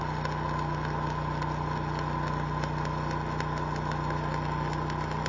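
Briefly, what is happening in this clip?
Stick-welding arc from an eighth-inch 7018 electrode crackling steadily through a flat fillet weld, over the steady running of a Lincoln Ranger engine-driven welder under load.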